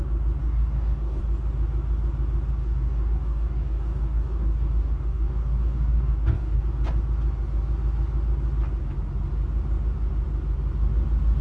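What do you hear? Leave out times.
Glasspack exhaust of a 1996 Ford F-250 pickup idling close by with a steady rumble.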